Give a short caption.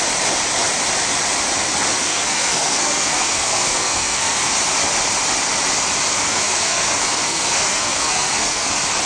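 Waterfall: a steady, loud rush of falling and splashing water.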